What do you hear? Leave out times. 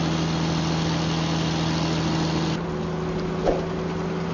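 Steady motorboat engine hum.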